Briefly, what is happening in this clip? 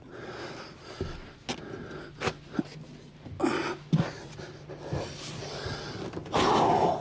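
A man breathing hard and panting while working in a cramped attic.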